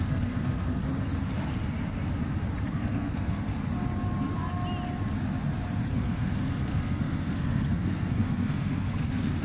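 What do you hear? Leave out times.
Steady low rumble of a road vehicle in motion, heard from on board.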